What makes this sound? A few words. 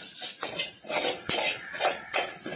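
stirring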